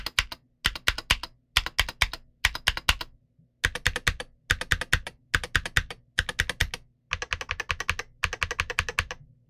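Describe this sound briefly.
Typing on a Gamakay TK75HE keyboard with magnetic Hall-effect switches.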